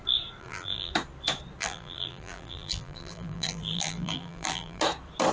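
Sharp metallic clicks and taps from parts being handled and fitted on a motorcycle engine, sparse at first, then louder and about three a second near the end. A faint high chirp repeats steadily underneath.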